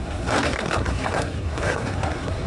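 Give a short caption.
Plastic blister-carded toy cars and cardboard toy boxes being handled and shifted on a store shelf.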